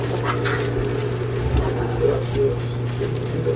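Floured chicken breast frying in hot oil in a stainless steel pot: a steady bubbling sizzle with scattered crackles and pops, over a steady low hum.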